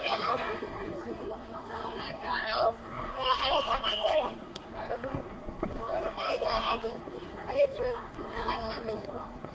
Recorded outside of an elementary school playground during recess. Recorder was a Tascam DR-40 using the built-in stereo microphones.